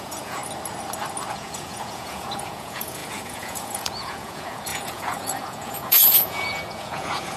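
Dogs vocalizing as they play together, with a sudden, loud, sharp yelp about six seconds in.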